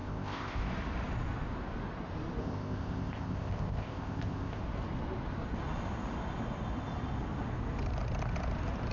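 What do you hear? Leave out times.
Busy city road traffic.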